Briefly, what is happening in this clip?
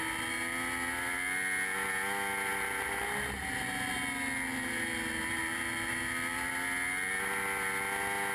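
Yoshimura-tuned Suzuki GSX-R1000 superbike's inline-four engine heard from on board at racing speed.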